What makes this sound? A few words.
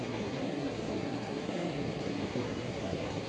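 river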